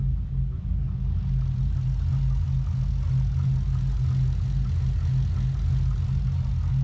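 Holden Commodore VE SS ute's LS V8 idling through race-pipe exhaust with a loping idle from its new 'phantom cam' tune, still warming up. It is a steady, loud, deep rumble with an uneven pulse underneath.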